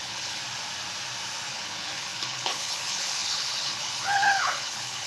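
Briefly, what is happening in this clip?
Vacuum cleaner running steadily, sucking the air out of a plastic garbage bag through its hose.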